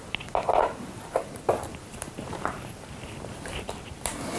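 Allen key undoing a hex bolt on an SPD-SL cleat fixed to a road cycling shoe: faint, scattered clicks and scrapes of the metal key in the bolt head, with a short rustle of handling near the end.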